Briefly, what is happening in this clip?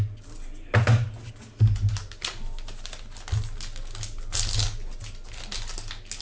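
A few sharp knocks as the cards are handled on the table.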